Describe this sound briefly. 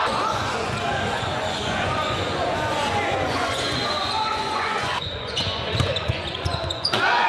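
Basketball game sound in a gym: the ball bouncing on hardwood, sneakers squeaking, and players' and spectators' voices echoing in the hall.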